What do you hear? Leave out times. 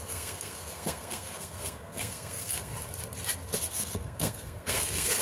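Sheets of paper being handled and folded: a few sharp taps and creasing clicks.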